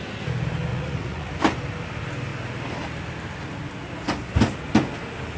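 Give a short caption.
Sharp plastic knocks and snaps as the back cover of a 21-inch Samsung CRT television is pried and pushed loose by hand.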